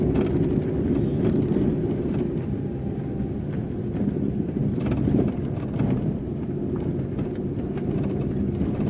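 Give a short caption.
A vehicle's engine pulling steadily under load up a steep unpaved gravel road, heard from on board. Scattered short clicks and knocks from stones and rattles sound through it.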